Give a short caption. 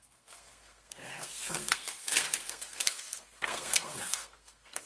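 Sketch pad pages rustling and flapping as they are handled, with light scrapes and clinks of metal armature wire against the paper. A few small clicks come first.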